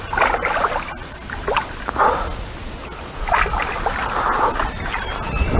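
A large carp thrashing at the surface beside a landing net in shallow water, several short irregular splashes as it refuses to go into the net.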